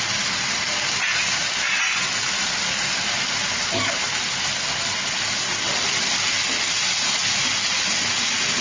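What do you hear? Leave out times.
Green chillies and soaked green fenugreek sizzling in hot oil in a non-stick kadai while a wooden spatula stirs them. The hiss is steady and slowly fades.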